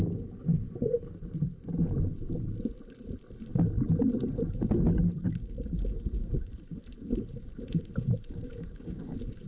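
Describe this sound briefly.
Underwater sound picked up by a camera on a speargun during a freedive: water moving over the housing as a loud, uneven low rumble, with scattered clicks and a faint high hiss.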